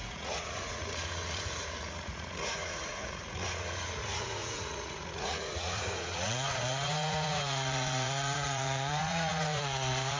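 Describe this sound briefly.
Two-stroke chainsaw cutting into a log.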